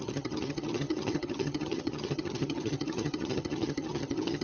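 Vintage sewing machine stitching fast and without pause, a rapid even mechanical rattle.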